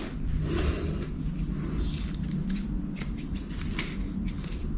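Grooming scissors snipping through a dog's coat: a quick, irregular run of sharp snips over a low steady hum.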